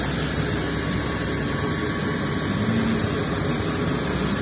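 City bus engine running nearby: a steady low rumble with a hiss over it.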